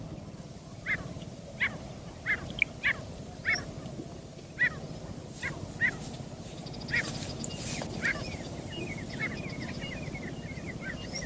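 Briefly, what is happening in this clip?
Birds chirping outdoors: short, high, mostly falling chirps at irregular intervals.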